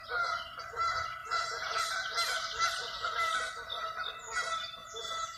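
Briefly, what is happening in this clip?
Many birds calling and chirping together, a dawn chorus.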